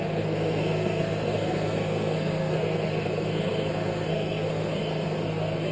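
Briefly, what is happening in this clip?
Wood-Mizer LT70 portable band sawmill running steadily as its band blade cuts a pine log.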